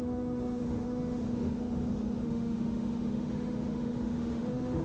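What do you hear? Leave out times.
Molecula FPV M7 quadcopter's motors and two-blade propellers in flight.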